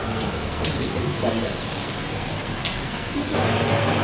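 Steady rain falling on wet pavement, with a few sharper drips. About three and a half seconds in it cuts to a steady, slightly louder hiss.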